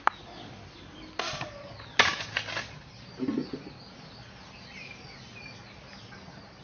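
Knife chopping coriander on a plastic cutting board, a few sharp clacks in the first three seconds. Then a dull thud and faint bird chirps.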